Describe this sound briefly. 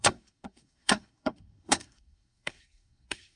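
Repeated chopping strikes of a blade on wood.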